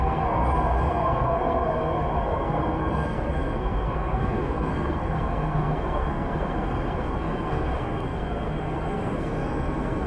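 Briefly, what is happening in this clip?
Jakarta MRT electric train pulling into an underground station behind platform screen doors.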